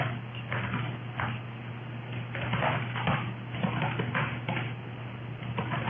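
Computer keyboard keys clicking in irregular runs of typing, over a steady low hum.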